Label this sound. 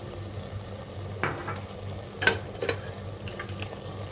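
frying meat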